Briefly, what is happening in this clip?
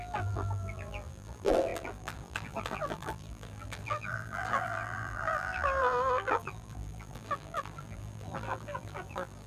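Roosters crowing and chickens clucking, with two longer falling crows and shorter calls between.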